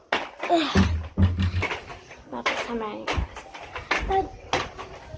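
A girl's voice speaking and exclaiming indistinctly, with a few knocks and handling noises in between.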